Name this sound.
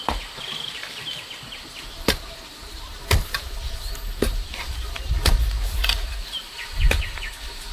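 hoe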